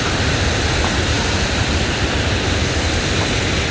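Steady rushing of running water, an even hiss that holds level throughout.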